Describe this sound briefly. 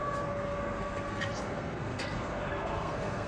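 Factory assembly-line ambience.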